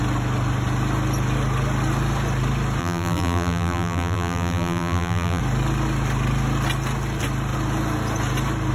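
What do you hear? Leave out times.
Little Beaver earth drill's gas engine running steadily under load as its auger bores a post hole in loose backfill.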